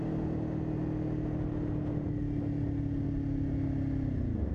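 2022 Kawasaki Ninja 400's parallel-twin engine running under way at a steady cruising note that sags slightly. Its pitch falls away near the end as the bike slows.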